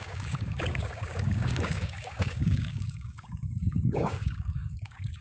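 Shallow water splashing and sloshing around a man wading and reaching down into it, with a few sharper splashes.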